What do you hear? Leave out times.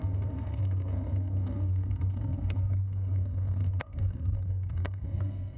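Steady wind and road rumble picked up by a seat-post-mounted GoPro camera as the bicycle rides along.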